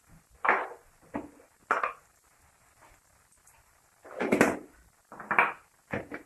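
Spice containers and their lids being handled while seasoning a pan of vegetables: a series of irregular clinks, knocks and short rattles, loudest about four and a half seconds in.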